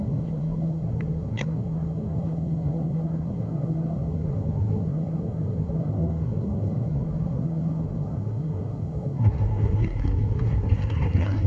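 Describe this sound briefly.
Car driving at road speed, heard from inside the cabin: a steady low drone of engine and tyre noise with a constant hum.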